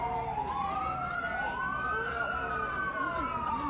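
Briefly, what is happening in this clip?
Police siren wailing.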